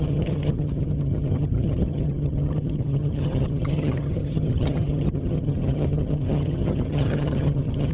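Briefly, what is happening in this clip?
Wind buffeting an action camera's microphone as a mountain bike speeds downhill, with the tyres rumbling over a gravel track and short rattles from the bike.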